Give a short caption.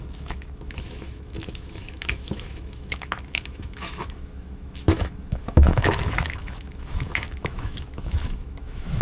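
Dyed gym chalk being scraped off a plastic cutting board into a plastic bowl.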